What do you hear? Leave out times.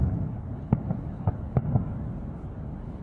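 Aerial fireworks bursting.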